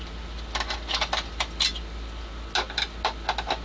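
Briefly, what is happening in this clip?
A screwdriver and small screws clicking and tapping on the sheet-metal power-supply cover of an LCD monitor as the cover's screws are taken out. The sharp clicks come at irregular times, some in quick clusters.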